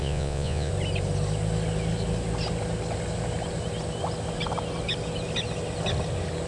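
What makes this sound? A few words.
birds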